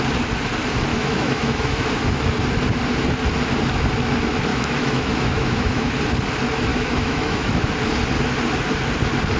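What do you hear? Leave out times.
Steady road and wind noise from a road bike riding in a group at about 30 km/h: tyres humming on asphalt and air rushing past the camera.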